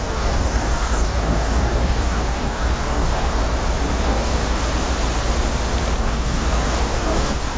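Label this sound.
wind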